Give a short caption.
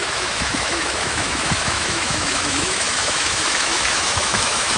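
Steady rushing noise like running water.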